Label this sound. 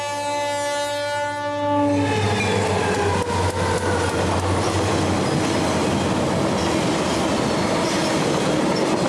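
freight train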